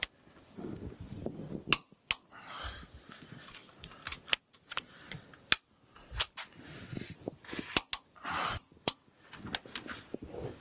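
Click-type torque wrench on the steel nuts of a steam locomotive's steam chest cover, breaking with a sharp click every second or two as each nut reaches the 80 foot-pound setting. Short bouts of ratcheting and metal handling come between the clicks.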